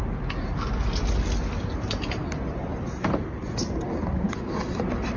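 Hand-held lime squeezer pressing fresh limes, making a few faint, scattered clicks over a steady low background rumble.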